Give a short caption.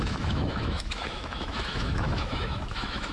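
Wind buffeting the microphone over the noise of mountain bike tyres rolling along a dirt forest trail, with frequent small clicks and rattles as the bike runs over bumps.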